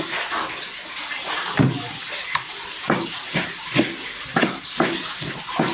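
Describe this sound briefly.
Kitchen knife chopping beef into small pieces on a wooden cutting board.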